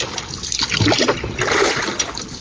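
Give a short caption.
Oars rowing a small dinghy.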